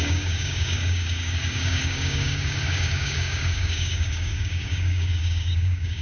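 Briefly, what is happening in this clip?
VW Polo G40's supercharged 1.3-litre four-cylinder engine accelerating through the gears, its pitch rising again and again and dropping back at each gear change. Under it, a steady low wind rumble on the bonnet-mounted microphone.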